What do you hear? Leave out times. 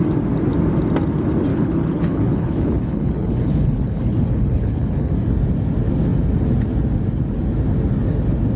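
Steady cabin roar inside an Airbus A321neoLR airliner in flight, from its engines and the airflow over the fuselage.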